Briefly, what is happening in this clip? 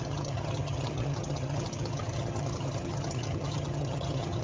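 Drag-racing Firebird's engine idling loud and choppy, with a deep rumble.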